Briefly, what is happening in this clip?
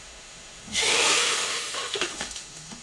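Hot oil with cumin seeds and garlic poured into a pot of cooked dal.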